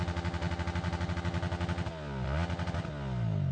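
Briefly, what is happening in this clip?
Suzuki sport motorcycle idling steadily.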